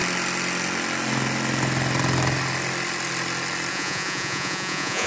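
Ryobi cordless jigsaw cutting a notch in a beadboard panel, its motor and reciprocating blade running steadily. The pitch dips for about a second around one and a half seconds in as the blade bites.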